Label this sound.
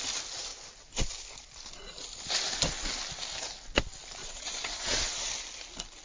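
pickaxe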